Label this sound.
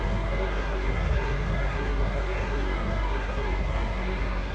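car engine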